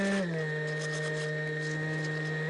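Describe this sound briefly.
Electric motor and pusher propeller of a Multiplex EasyStar RC plane, heard through its onboard camera.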